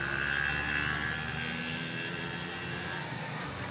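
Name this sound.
vehicle engine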